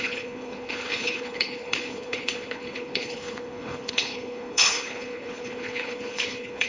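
Marigold biscuits being snapped by hand over a glass bowl: irregular crisp cracks and clicks of pieces falling onto the glass, the sharpest about four seconds in, over a steady faint hum.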